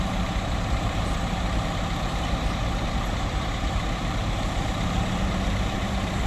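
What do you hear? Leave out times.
Small Caterpillar crawler bulldozer's diesel engine running steadily as the dozer pushes soil, its engine note shifting slightly from time to time.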